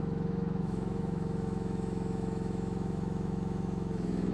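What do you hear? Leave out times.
Kymron YH14 mini excavator's small gasoline engine running steadily under digging load.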